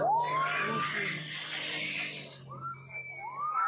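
Riders on a towed inflatable tube shrieking and whooping as it is pulled across the water: a loud rising whoop about a third of a second in and another rising-and-falling cry near the end. Underneath runs a steady low engine hum with a rush of water spray.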